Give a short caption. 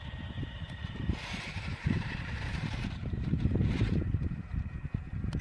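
Small electric drive motor of a gyro-stabilised RC stunt motorcycle whining in three short spurts as it accelerates, reverses and pops wheelies, with its tyres scuffing on asphalt over a low rumble.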